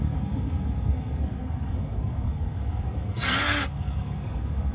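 DeWalt XR cordless drill run in one short burst about three and a half seconds in, its motor pitch rising and falling back as it drills a mounting hole. A steady low rumble sits underneath.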